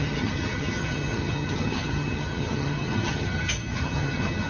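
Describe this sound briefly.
Union Pacific limestone train's freight cars rolling past at a grade crossing: a steady, loud rumble of steel wheels on rail.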